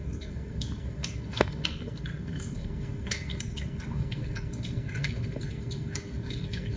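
Caracal kitten chewing and biting raw chicken: irregular wet clicks and smacks of teeth on meat, one sharper click about a second in, over a steady low hum.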